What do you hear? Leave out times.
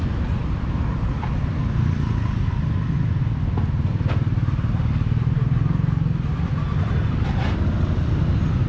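Street traffic running steadily.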